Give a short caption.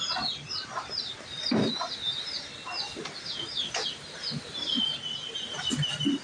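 Small birds chirping busily.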